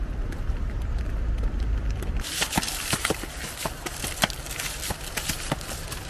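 Footsteps crunching, an irregular run of clicks and scuffs that starts about two seconds in over a light hiss; before that, a low rumble.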